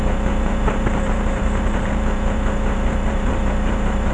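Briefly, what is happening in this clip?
Steady low electrical hum with a faint hiss, the recording device's own noise; nothing else stands out.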